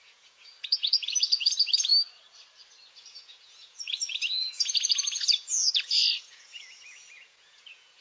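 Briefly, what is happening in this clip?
European goldfinch singing.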